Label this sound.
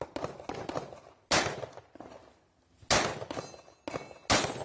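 pistol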